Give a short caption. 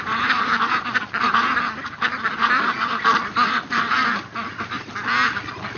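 A flock of white Pekin ducks quacking as they walk, with many overlapping quacks that never let up.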